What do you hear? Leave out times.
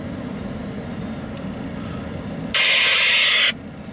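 Empty autorack freight cars rolling past with a steady low rumble.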